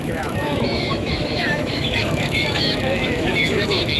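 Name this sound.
bicycle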